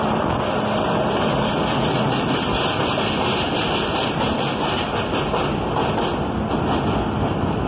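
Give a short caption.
Diesel work train of yellow locomotives, flat cars and a crane car passing close by on elevated track.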